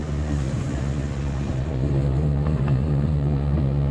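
A miniature park ride train running along its track: a steady low drone from the train with the rumble of the carriages, and a few faint clicks partway through.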